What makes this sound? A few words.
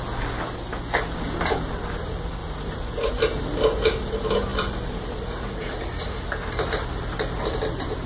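ceiling fan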